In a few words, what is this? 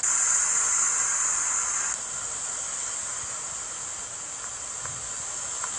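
hiss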